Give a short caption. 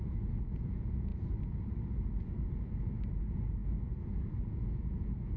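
Boeing 737-800 cabin noise on approach: a loud, steady rumble of its CFM56 jet engines and rushing airflow, heard through the fuselage from a seat over the wing, with a faint steady whine above it.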